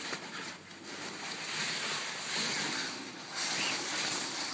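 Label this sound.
handling noise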